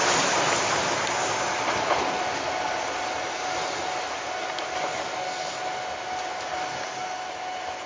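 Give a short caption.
Eizan Electric Railway 900-series 'Kirara' electric train running away after passing close by, its rumble fading steadily.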